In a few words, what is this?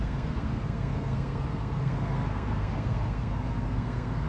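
excavator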